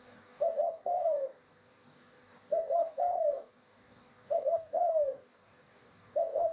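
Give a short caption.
Spotted dove cooing.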